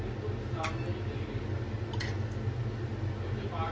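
Metal ladle clinking twice against a steel bowl and a pressure cooker while curry is served, once about a second in and again about two seconds in. A steady low hum from the kitchen chimney's exhaust fan runs underneath.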